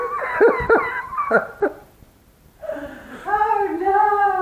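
A woman laughing in short bursts that fall in pitch, then a long, wordless voice that wavers and slowly falls in pitch from about three seconds in.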